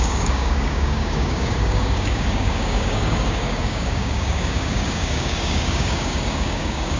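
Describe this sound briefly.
Heavy diesel engine of a low-loader recovery truck carrying a coach, running steadily among street traffic.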